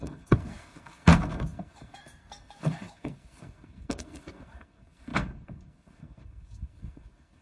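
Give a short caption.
Boots stepping through deep snow: irregular crunching footsteps.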